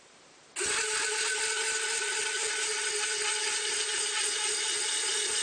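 Small N20 gear motors start abruptly just under a second in and run steadily with a high whine, turning the screw mechanisms that move the model excavator's boom.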